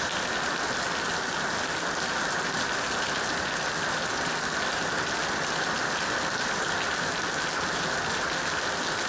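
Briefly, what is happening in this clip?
Heavy rain falling steadily on hard surfaces: an even hiss packed with countless fine drop ticks, without let-up.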